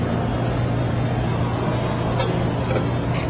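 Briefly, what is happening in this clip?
Steady low hum and rumble of background noise.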